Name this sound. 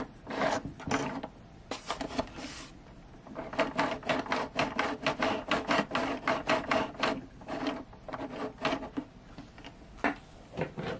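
sewing machine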